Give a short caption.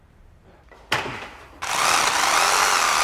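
Power drill boring into the ceiling overhead, drilling a hole for a lamp hook.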